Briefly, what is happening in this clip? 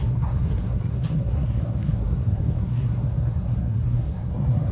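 Restaurant ambience: a steady low hum, like a ventilation fan, with a few faint clicks of tableware and distant voices.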